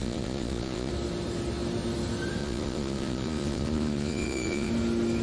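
Hydraulic scrap-metal baling press running: a steady hum from its motor and hydraulic pump, with a few short high squeals in the second half as the rams move and press.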